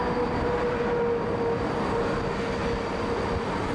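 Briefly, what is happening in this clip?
Diesel-hauled passenger train pulling into a station: the locomotive approaches with a steady hum.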